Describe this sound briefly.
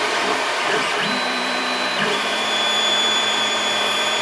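Creality Ender 3 3D printer running a print.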